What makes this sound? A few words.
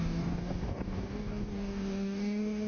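quadcopter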